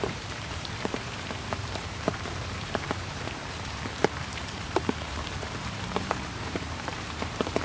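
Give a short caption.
Steady rain falling: an even hiss with many sharp, close drops ticking irregularly through it.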